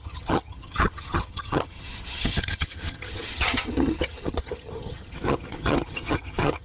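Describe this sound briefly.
Biting and chewing a thin, brittle sheet of ice: a dense, rapid run of crisp snaps and crunches as the ice breaks between the teeth.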